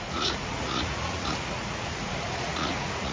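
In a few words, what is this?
animal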